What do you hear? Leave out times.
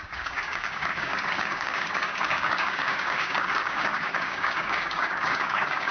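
Audience applauding.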